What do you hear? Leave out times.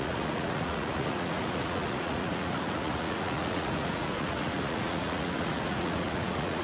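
Pacific Ocean surf breaking offshore and washing up a flat sand beach: an unbroken rush of water noise at a steady level, with no single crashes standing out.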